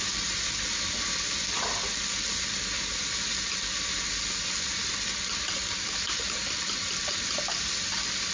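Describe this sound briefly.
Chopped mushrooms sizzling steadily as they fry in a non-stick frying pan, with a few faint clicks as the food is handled.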